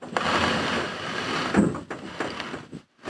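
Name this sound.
boat hull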